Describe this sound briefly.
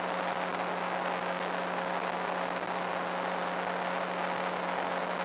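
A boat's motor running at a steady cruising speed, heard from aboard: an even, unchanging hum made of several steady tones over the rush of the hull through the water.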